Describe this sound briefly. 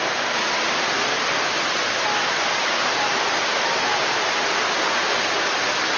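A four-storey indoor waterfall, water falling in a curtain down a tall wall, with a steady, even rush of falling water.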